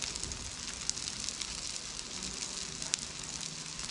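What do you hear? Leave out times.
Crab cakes topped with Swiss cheese sizzling and crackling in a frying pan on a portable gas stove.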